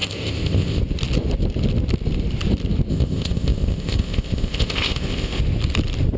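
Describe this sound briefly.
Hurricane wind buffeting the microphone: a loud, uneven low rumble with surges of hiss as gusts hit.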